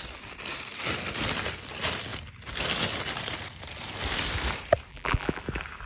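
Footsteps crunching over wet, gritty soil and pebbles in irregular spells, with a sharp click about five seconds in.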